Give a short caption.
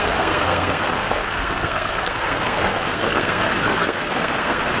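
Heavy typhoon rain pouring onto a flooded street.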